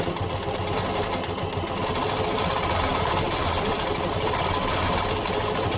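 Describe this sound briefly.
Longarm quilting machine stitching under a stitch regulator, running continuously as the head is guided around small pebble shapes.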